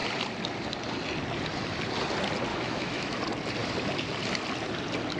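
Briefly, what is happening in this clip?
Steady wind buffeting the microphone, with sea surf washing against the rocks of a jetty.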